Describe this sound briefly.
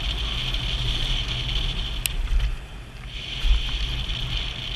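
Mountain bike ridden fast downhill on a dirt and gravel trail, heard from a helmet-mounted camera: heavy wind rumble on the microphone and tyres rolling over the loose surface, with a high buzz that comes and goes and a few sharp clicks.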